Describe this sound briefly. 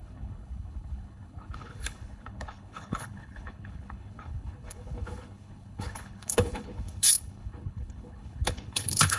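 Small hard plastic clicks and taps from a clear plastic tape dispenser being handled, over a low steady room hum.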